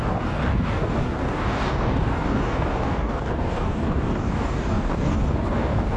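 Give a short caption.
Steady rumble of a moving vehicle on the road, with wind buffeting the microphone.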